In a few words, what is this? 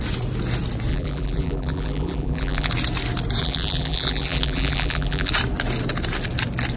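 aluminium foil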